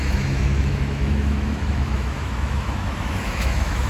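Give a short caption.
Road traffic: motor vehicles passing.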